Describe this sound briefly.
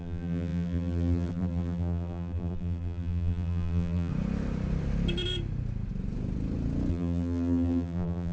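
Motorcycle engine running under way, its pitch rising and falling several times as it accelerates and eases off.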